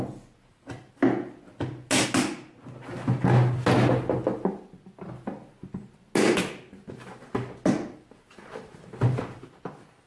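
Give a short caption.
Plastic parts of a lawnmower's grass-collection box being handled and snapped together: an irregular series of hard plastic knocks and clicks, several of them loud, with rattling and rubbing between them.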